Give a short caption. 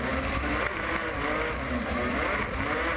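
Offshore racing powerboat's engines running at racing speed, a loud, continuous note whose pitch wavers up and down, over a rush of wind and spray.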